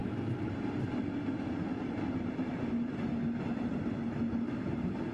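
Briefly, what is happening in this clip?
A train running by.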